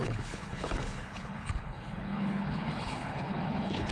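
Cardboard shipping box being opened and a boxed parts kit handled inside it: rustling of the flaps at the start and a few light knocks, the last two close together near the end. A steady low hum runs underneath from about one and a half seconds in.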